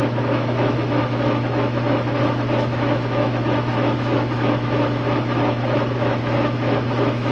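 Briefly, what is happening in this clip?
Metal lathe turning a steel ring while a file wrapped in emery cloth is held against it, giving a fast, even rhythmic rasping over the steady low hum of a rotary phase converter.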